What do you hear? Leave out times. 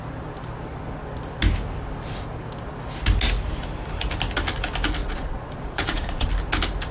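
Typing on a computer keyboard.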